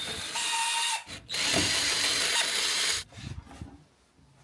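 Cordless drill-driver running in two bursts of about a second and a half each, with a short pause between them, its motor giving a steady whine.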